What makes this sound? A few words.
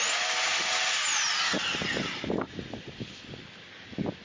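belt sander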